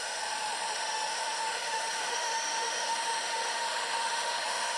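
Electric heat gun running steadily, a blowing hiss with a steady whine, heating heat-shrink tubing to shrink it down.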